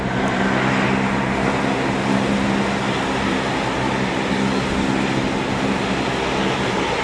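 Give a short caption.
Airbus A300-622F freighter's Pratt & Whitney PW4158 turbofans running at low power during the landing rollout: a steady low hum over broad jet noise.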